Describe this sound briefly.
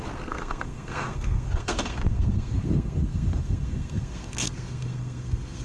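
Yamaha FZ-07 motorcycle.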